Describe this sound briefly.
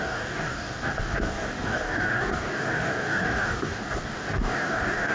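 Skis sliding and hissing over snow on a downhill run, the hiss swelling and fading with the turns, with a few short knocks as the skis hit bumps in the snow.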